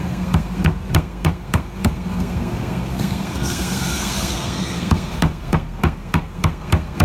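Hammer tapping a thin spatula into the seam of a wooden door panel's beading to work the bead loose. There is a run of about six sharp taps, a brief hiss, then about eight quicker taps, over a steady low hum.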